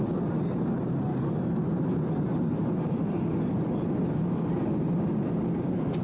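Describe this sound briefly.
Steady cabin noise inside an Airbus A340-300 airliner in flight at about 800 km/h: the drone of airflow and engines, heaviest low down.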